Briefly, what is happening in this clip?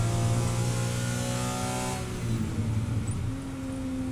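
A Porsche Cayman 981's naturally aspirated 2.7-litre flat-six, heard from inside the race car's cockpit.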